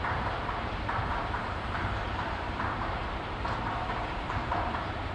Rüttenscheid, Essen, Deutschland - essen, rüttenscheider str, subway station
In einer U Bahn Station. Der Klang der Rolltreppen. Gegen Ende ein Martinshorn das von der Straße herunterschallt.
Inside the subway station. The sound of the moving stairways.
Projekt - Stadtklang//: Hörorte - topographic field recordings and social ambiences